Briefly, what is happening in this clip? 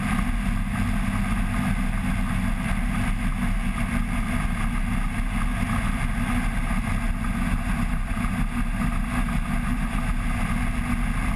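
Flex-wing microlight trike in level flight: its rear-mounted pusher engine and propeller drone at a steady, unchanging pitch, mixed with rushing airflow.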